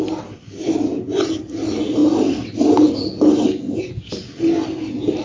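Wooden spatula stirring and scraping thick, reducing milk around a karahi, a series of soft, irregular scrapes. The milk is cooking down on high heat to the point where it starts to turn into khoya.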